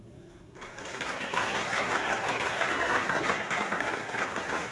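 Audience applauding a called name, starting about a second in and holding steady.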